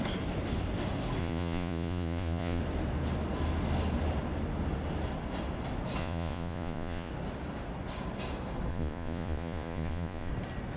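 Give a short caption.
Subway work train of ballast hopper cars and flatcars rolling past on elevated track, its steel wheels clacking over the rail joints in a steady run of clicks.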